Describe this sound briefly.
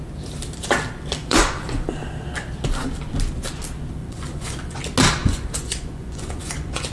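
A stack of glossy trading cards being flipped through by hand, one card at a time.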